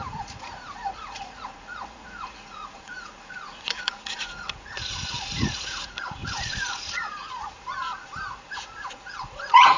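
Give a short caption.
Puli puppies yipping and whimpering in a run of short, high calls.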